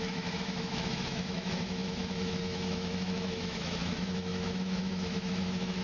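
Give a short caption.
Steady mechanical drone holding one constant pitch, over an even wash of background noise.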